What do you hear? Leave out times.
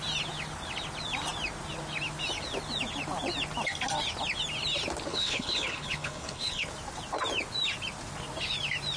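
A flock of chickens feeding together, keeping up a steady chatter of short, high, downward-sliding calls and clucks. A few sudden louder sounds stand out.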